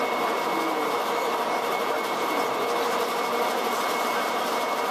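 Steady, loud mechanical drone of bogie-exchange workshop machinery, with a few faint steady whines running through it.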